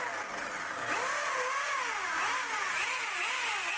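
Electric hammer drill boring a hole into the wall in hammer mode. It starts at once at full speed, and its pitch dips and recovers over and over as it is pushed into the wall.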